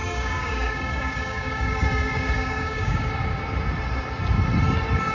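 A siren held on a steady pitch, several tones at once, over a low street rumble that swells near the end.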